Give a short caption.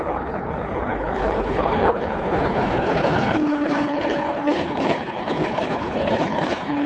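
WAP4 electric locomotive sounding its horn in one loud blast.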